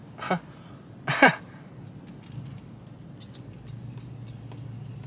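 A man biting into and chewing a dense square of fudge: two short vocal noises about half a second and one and a half seconds in, the second falling in pitch, then faint chewing and plastic-wrap crinkles over a low steady hum.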